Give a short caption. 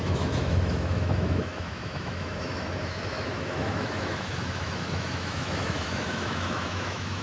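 Motor scooter riding through traffic: wind rush on the microphone and road rumble over the scooter's small engine running.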